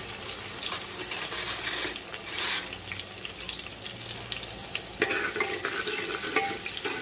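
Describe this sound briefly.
Chopped onion frying in hot oil with cumin seeds in a pressure cooker: a steady sizzle that starts suddenly as the onion goes in, with a few knocks of the spoon.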